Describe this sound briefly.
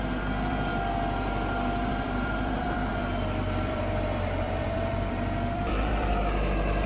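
Massey Ferguson 385 tractor's four-cylinder diesel engine running steadily under load while it pulls a soil implement through tilled ground.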